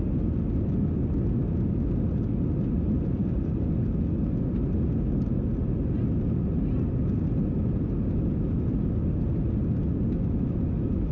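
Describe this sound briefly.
Airbus A320 takeoff roll heard from inside the cabin: the jet engines at takeoff thrust and the wheels on the runway make a loud, steady deep rumble, with a faint high engine whine above it.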